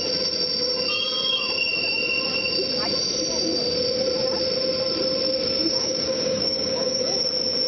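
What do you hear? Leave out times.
Steel wheels of a red Rhaetian Railway train squealing against the rails on a tight curve, high steady squeal tones over running rumble.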